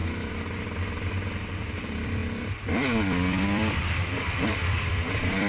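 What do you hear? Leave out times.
Off-road dirt bike engine running under a steady low rumble.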